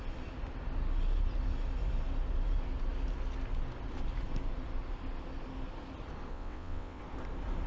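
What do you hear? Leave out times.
Wind buffeting a handlebar-mounted camera's microphone while cycling, with tyre and road rumble and a few sharp clicks from the bike over bumps.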